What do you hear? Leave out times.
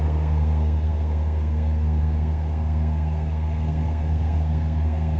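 Piper PA-28-181 Archer II's four-cylinder Lycoming engine and propeller running steadily, heard from inside the cabin, with a low, even hum that holds its pitch.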